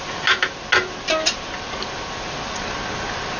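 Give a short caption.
Light, irregular clicks and taps of small plastic and metal parts of a transistor radio chassis being handled.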